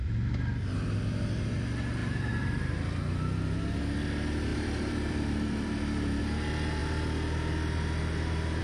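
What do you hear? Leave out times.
ATV engine running while riding, its pitch rising and falling with the throttle.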